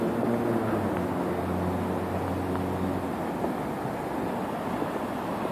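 Steady outdoor city background noise: a low hum of distant traffic that fades a little over halfway through, over a light rushing haze.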